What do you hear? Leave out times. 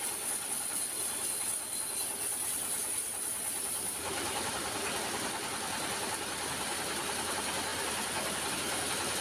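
Diesel-powered sawmill saw running steadily as it rips a long timber beam lengthwise.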